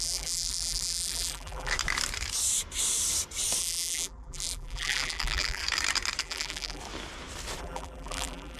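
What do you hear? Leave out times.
Aerosol spray-paint can spraying in long hissing strokes that stop short and start again several times.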